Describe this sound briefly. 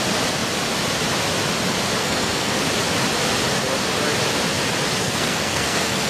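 River whitewater rushing through a concrete chute and down a rocky falls: a loud, steady rush of water.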